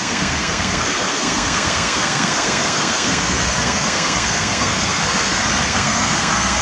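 Fountain jets splashing into their basin: a steady, even rush of falling water.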